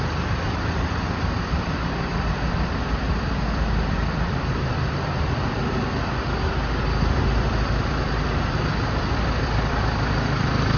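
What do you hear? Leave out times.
The truck's MAN 155 bhp turbocharged, charge-cooled diesel engine idling steadily, with a low, even running note.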